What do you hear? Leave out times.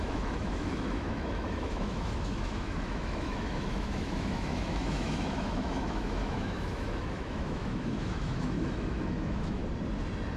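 Long freight train of container-laden flatcars rolling past at close range: a steady, loud rumble of steel wheels on rail, with wheels clicking over the rail joints.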